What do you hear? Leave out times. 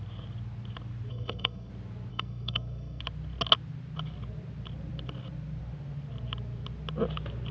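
Irregular crunching and clicking as someone moves through a corroded corrugated metal pipe, over a steady low hum.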